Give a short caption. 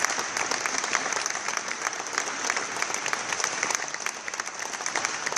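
Audience applauding.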